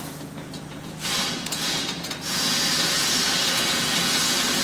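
Rubber window gasket rubbing and sliding against a sheet-metal edge as it is pressed onto the cutout by hand. It comes in about a second in and settles into a steady hiss for the second half.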